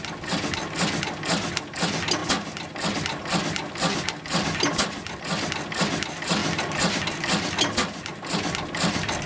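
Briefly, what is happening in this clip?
A 1907 Blackstone 12hp single-cylinder kerosene oil engine running, with a steady, rapid mechanical clatter from the engine as its flywheels turn.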